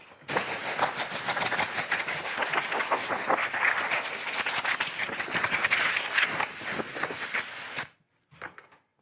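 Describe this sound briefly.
A compressed-air blow gun on a coiled air hose blows in two long hissing blasts.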